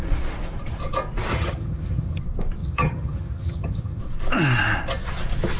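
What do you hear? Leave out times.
Pliers clicking and scraping on a bent steel cotter pin and the castle nut of a car's lower ball joint as the pin is worked loose: irregular small metal clicks and taps.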